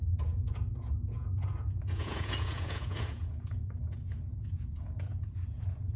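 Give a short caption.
Metal clinking and rattling of ARP wheel studs being handled and fitted into a front wheel hub flange.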